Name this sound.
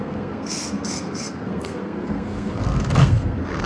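spray can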